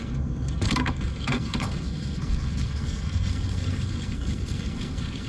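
Knocks and clatter from a landing net being pulled out and bumping against the bass boat, about half a second in and again just after, over a steady low rumble.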